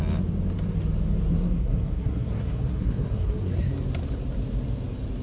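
Car engine and road noise heard from inside the cabin while driving: a steady low drone, with a faint click about three and a half seconds in.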